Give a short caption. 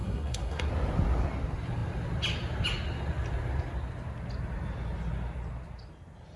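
Birds calling.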